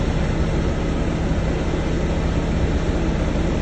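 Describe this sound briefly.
Steady low rumbling background noise with a faint hum running through it, with no distinct knocks or voices.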